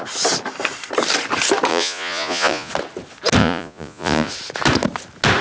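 Heavy thuds and knocks on wooden boards: a man's running footsteps pounding a wooden boardwalk. Lighter knocks come first, then four heavy thuds about 0.7 s apart in the second half.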